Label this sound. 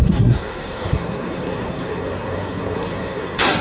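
gate latch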